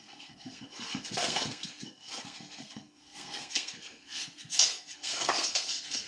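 A dog tearing and chewing at a cardboard box to get at food hidden inside: irregular ripping and crinkling of cardboard in uneven bursts, the loudest about four seconds in.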